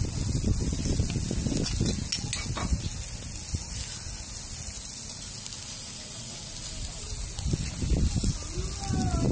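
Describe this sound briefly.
Chicken pieces sizzling on a wire grill over wood embers, a steady hiss.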